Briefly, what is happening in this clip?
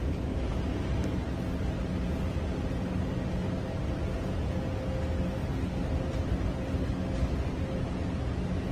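Interior running noise of a Bukit Panjang LRT C801B (Innovia APM 300R) rubber-tyred people-mover car travelling along its concrete guideway: a steady low rumble with a faint, even hum.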